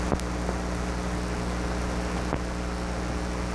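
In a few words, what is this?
film noise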